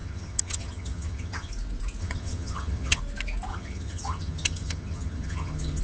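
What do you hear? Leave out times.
Scattered light clicks at irregular intervals, a few sharper and louder than the rest, over a low steady hum. These are the Kensington SureTrack wireless mouse being handled and its buttons clicked.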